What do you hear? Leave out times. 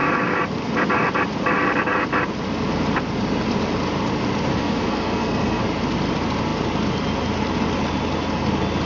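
Training aircraft's engine and propeller droning steadily in the cockpit on night final approach.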